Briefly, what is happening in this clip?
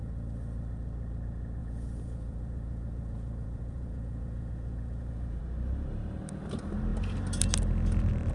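Mercedes-Benz car driving, heard from inside the cabin.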